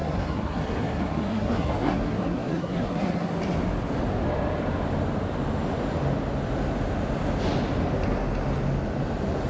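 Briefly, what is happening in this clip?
Steady low rumble of city street traffic.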